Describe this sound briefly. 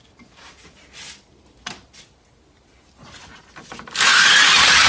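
Light metal clicks and taps as brake parts are fitted by hand into a CASE 580C loader's cast-iron brake housing.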